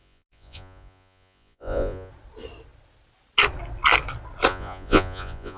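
A person biting into and chewing crisp lettuce leaves. Soft mouth sounds come first, then from about halfway a run of sharp, wet crunches, about two a second, the first two the loudest.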